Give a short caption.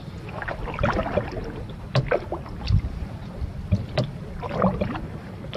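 Canoe paddling.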